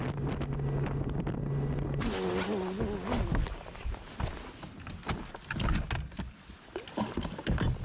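Bass boat motor running with a steady hum, its pitch wavering for a moment after about two seconds before it fades out; scattered knocks and thumps follow.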